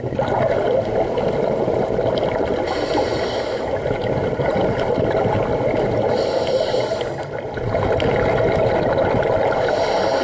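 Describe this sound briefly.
Scuba diver breathing through a regulator, heard underwater through the camera housing: a hiss on each inhale.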